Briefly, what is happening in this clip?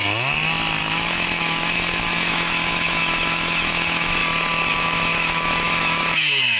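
A 26 cc two-stroke brush cutter engine idling and being revved hard several times.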